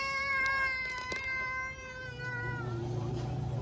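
A young child's voice: one long, high-pitched squeal held for nearly three seconds, sagging a little at the end, with a few light clicks over it. A low rumble comes in near the end.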